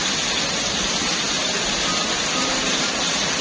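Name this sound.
rain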